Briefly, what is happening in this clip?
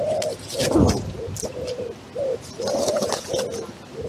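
Wood pigeon cooing over and over, a steady phrased run of soft low coos with a longer stressed note in each phrase.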